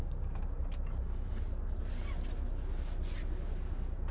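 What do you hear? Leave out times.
A few knocks and rustles.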